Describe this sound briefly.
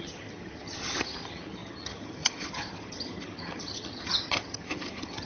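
Close handling sounds of chilli cuttings being planted: scattered sharp clicks and short scratchy rustles as the stems and a wooden stick are pushed through plastic mesh into foam.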